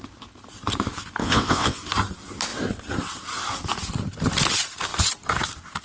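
Sheet of A5 copy paper being folded and creased by hand: scattered crinkles and rustles, with one sharp crackle near two and a half seconds in and a burst of crinkling around four and a half seconds in.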